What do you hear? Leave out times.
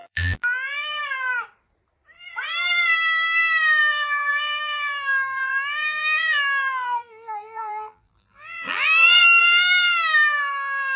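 Cat yowling in a standoff with another cat.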